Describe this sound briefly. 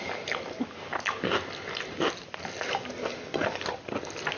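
Close-miked eating by hand of mutton curry and rice: wet chewing and lip-smacking with many small irregular clicks, and crunching bites of raw onion.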